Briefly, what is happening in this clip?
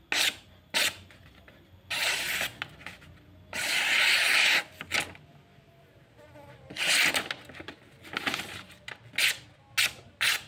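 A hand-held sheet of paper being sliced repeatedly by a curved celurit sickle blade.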